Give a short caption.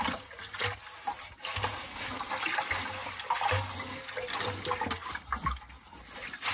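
Wet chenille cleaning mitt scrubbing and wiping the rusty inside of a steel accumulator tank through its flange opening, with water sloshing and dripping in irregular strokes.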